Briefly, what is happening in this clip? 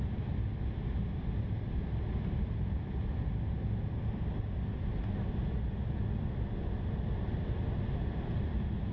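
Steady cabin noise inside an Embraer 170 airliner descending on approach: the low drone of its General Electric CF34 turbofan engines mixed with rushing airflow, heard from a window seat over the wing.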